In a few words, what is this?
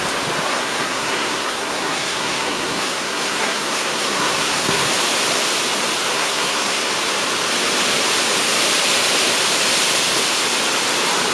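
wind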